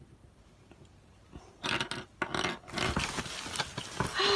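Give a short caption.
Short PVC pipes and plastic fittings being handled and set down on a table, hard plastic clicking and clattering in irregular bursts with short pauses, along with the rustle of a plastic bubble-wrap bag.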